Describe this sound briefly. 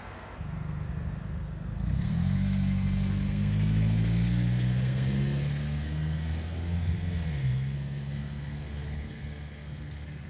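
Road traffic: cars passing one after another, each swelling and fading.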